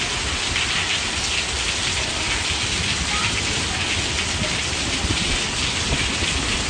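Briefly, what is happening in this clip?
Steady rain falling, an even, unbroken hiss.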